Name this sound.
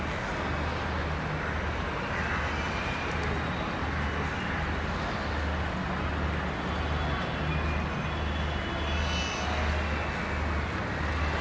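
city ambience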